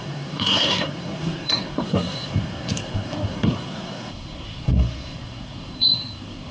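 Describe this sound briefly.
Knife and fork clicking and scraping on a plastic cutting board as boiled potato is cut into chunks.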